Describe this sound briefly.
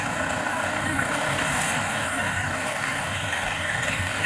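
Engine of a tracked rice carrier loaded with sacks of paddy, running steadily as it crosses a harvested field.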